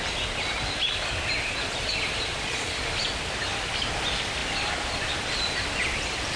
Birdsong in the late afternoon on the Tree Trail, Lost Bridge West State Recreation Area
Indiana, United States of America, 17 October 2020